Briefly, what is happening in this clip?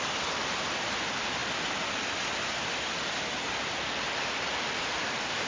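Rain falling steadily on an umbrella held overhead, an even unbroken hiss, with traffic on the wet road mixed in.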